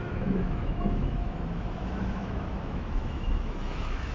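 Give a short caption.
Low, steady rumble of vehicles going by in a town street, with a few faint clicks and tones over it.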